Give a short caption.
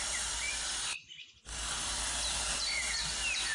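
Small birds chirping and calling over a steady outdoor background hiss, broken into short stretches by a dozen or so abrupt cuts where the sound drops out.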